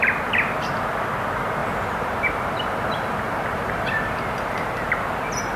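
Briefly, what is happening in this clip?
Thrush nightingale singing.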